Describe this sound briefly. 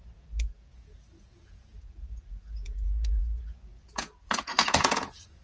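Scissors snipping paper in a few sharp clicks, with handling thumps on the table.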